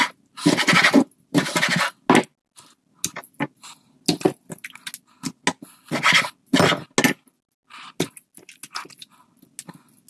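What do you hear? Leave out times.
Kitchen knife cutting fish fillet on a wooden chopping board: short crunching and scraping strokes in bursts with pauses between.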